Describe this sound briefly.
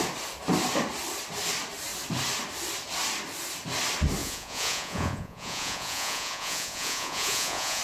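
Drywall being sanded by hand.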